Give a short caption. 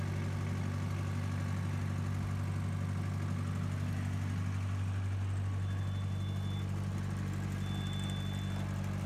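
Carrier Vector 1550 trailer refrigeration unit running with a steady low hum.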